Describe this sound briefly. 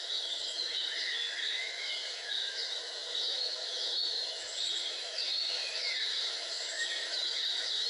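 Several birds chirping in short, repeated calls, many of them falling in pitch, over a steady outdoor background hiss.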